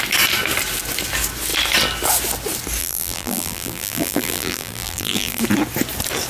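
Shih tzu puppy gnawing on a hard bone-shaped chew toy. Its teeth make irregular clicking and scraping sounds, with a few louder crunches.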